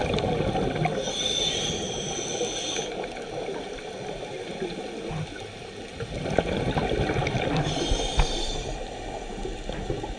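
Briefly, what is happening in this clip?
Underwater sound picked up by a camera's microphone while swimming over a reef: a muffled, rushing watery rumble that swells and fades.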